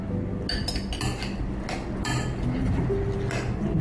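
Metal spoon clinking and scraping against glass bowls, about six sharp irregular clinks, as soaked sago pearls are scooped out and stirred into a mashed-banana mixture.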